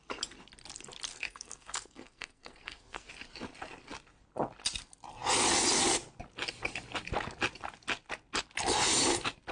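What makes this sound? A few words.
eating noodles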